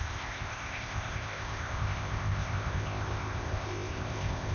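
Steady rush of flowing water from a stream and waterfalls, an even hiss with a low rumble underneath.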